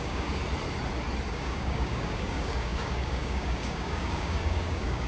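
Large diesel coach engine idling: a steady low rumble with no revving, over the general noise of a bus terminal.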